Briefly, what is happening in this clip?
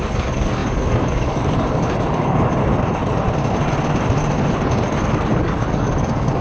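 Steady wind rush and road rumble on a camera mounted on a moving motorcycle, with the bike's engine running underneath.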